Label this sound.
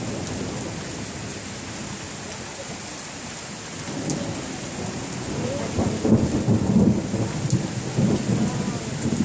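thunderstorm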